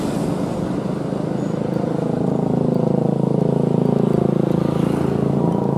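Diesel engine of a large bus pulling through a bend. From about one and a half seconds in, its note gets louder and steadier, and its pitch dips and then climbs again.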